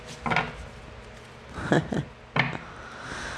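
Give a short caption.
A tarot deck being shuffled by hand: about half a dozen sharp, irregular clacks of cards knocking together, with soft sliding rustles between them.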